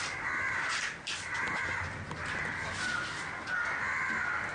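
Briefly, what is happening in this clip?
Crows cawing repeatedly, with scattered sharp clicks.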